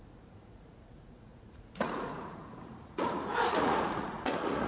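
Tennis rally: four sharp knocks of the ball off the racket strings and the court, each ringing on in the echo of an indoor tennis hall. The first comes about two seconds in and the other three close together near the end.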